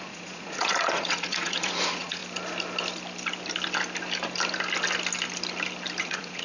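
Water poured into a Black+Decker drip coffee maker's water reservoir, starting with a splash about half a second in and going on as uneven trickling and splashing. It tops up white vinegar to the 5-cup line for a descaling cycle.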